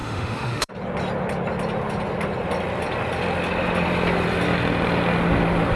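Two sharp metal clinks of tongs on steel, then the steady roar of a coal forge with its blower running, with a low hum under the rush of air and fire while a steel blank heats in the coals.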